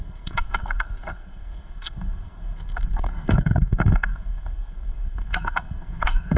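Steel via ferrata carabiners clinking and clicking against the wire safety cable and rock as they are handled, many short metallic clicks with brief ringing. There are heavier knocks and scuffs about three and a half seconds in and near the end, over a steady low rumble.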